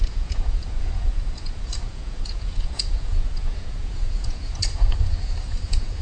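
Aluminium carabiners and quickdraws clicking and clinking in scattered sharp clicks as a sport climber handles the gear while being lowered on the rope. A steady low rumble runs underneath.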